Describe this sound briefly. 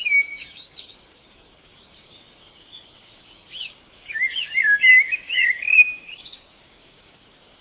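Wild birds singing and calling.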